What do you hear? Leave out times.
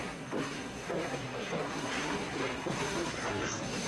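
Railroad passenger cars rolling along the track, the wheels clacking irregularly over rail joints above a steady rumble.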